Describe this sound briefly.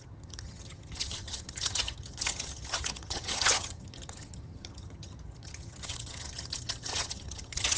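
Trading card packs being ripped open by hand, with foil wrappers tearing and crinkling in irregular bursts.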